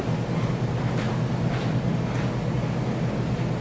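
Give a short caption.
Steady low room hum, with faint scattered clicks from surgical instruments being handled.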